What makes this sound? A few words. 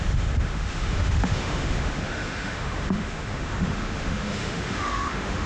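wind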